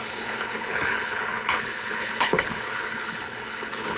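Beef cubes sizzling in a hot Instant Pot's stainless steel inner pot on sauté while being stirred with a wooden spoon, a steady hiss with two sharp clicks of the spoon against the pot in the middle.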